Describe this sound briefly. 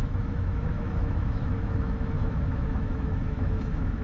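Road vehicle driving at town speed, heard from inside the cabin: a steady low rumble of engine and tyres with a faint steady hum.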